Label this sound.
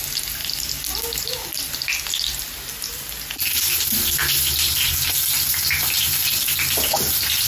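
frying pan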